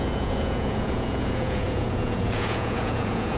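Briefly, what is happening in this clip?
Van Hool A330 city bus driving, heard from inside the passenger cabin: its MAN D0826 diesel and Voith automatic gearbox run steadily with a whine. The whine slowly falls.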